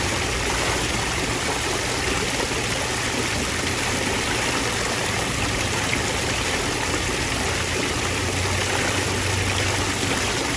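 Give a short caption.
Steady sound of running, trickling water in a swimming pool.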